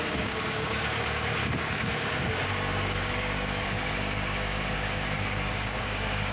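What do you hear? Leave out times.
Outrigger fishing boat's (bangka) engine running steadily under way, with water rushing along the hull and outrigger floats.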